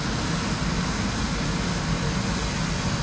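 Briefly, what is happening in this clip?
Steady rushing noise with a low rumble and a faint thin high tone, holding even throughout with no distinct events.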